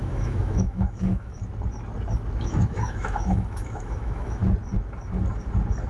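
Jeep Commander driving uphill on a gravel forest road, heard from inside the cabin: a steady low rumble of engine and tyres, broken by frequent irregular knocks and rattles from the rough surface.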